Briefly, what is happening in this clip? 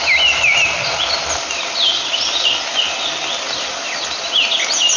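Spatula stirring and scraping grated coconut cooking in condensed milk in a nonstick pan, with a soft sizzle and a few sharp knocks of the spatula against the pan. High chirping repeats in the background.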